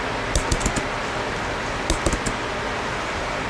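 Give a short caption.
Computer keyboard keys clicking.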